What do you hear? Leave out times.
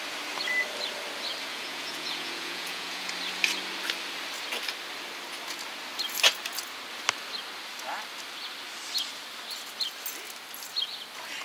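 Parking-lot background noise with a vehicle's engine running nearby.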